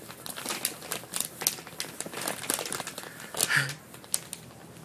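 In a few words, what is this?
paper bag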